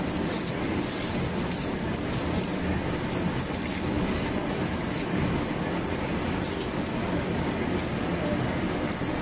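Corn fritters frying in shallow oil in a wok: a steady sizzle with scattered small crackles and pops.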